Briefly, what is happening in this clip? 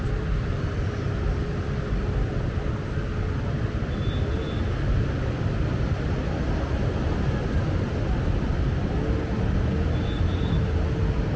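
Steady outdoor rumble with an engine droning at one steady pitch.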